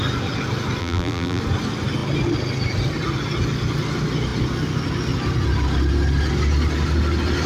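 Motorcycle engine running while riding, under steady road and wind noise. A deeper engine hum comes in about two-thirds of the way through and grows louder.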